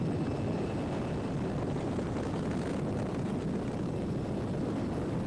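Loud, steady rush of wind through a light aircraft's open jump door, mixed with the drone of its propeller engine.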